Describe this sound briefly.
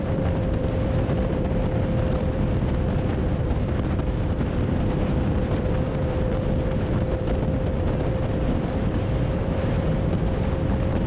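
A vehicle's engine running at a steady pitch under loud, constant wind rush on the microphone.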